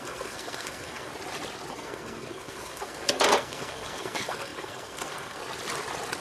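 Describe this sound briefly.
Water pouring steadily from a pipe outlet and splashing into and around a metal pot as okra is washed by hand in it.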